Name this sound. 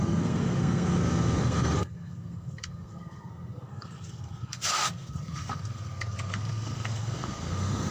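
vehicle engine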